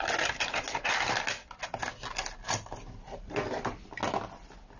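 Clear plastic blister packaging crinkling and clicking as it is handled and a small clip-on LED light is pressed back into it. The rustling is densest in the first second and a half, then breaks into scattered clicks and short rustles.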